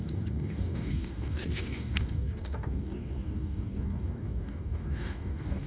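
A steady low rumble, with a few sharp clicks and scrapes about one and a half to two and a half seconds in from handling a rusty, encrusted lump of iron.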